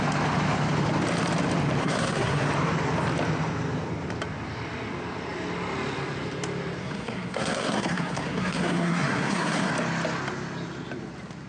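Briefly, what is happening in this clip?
Sewing machine stitching fabric in long runs, its speed rising and easing off.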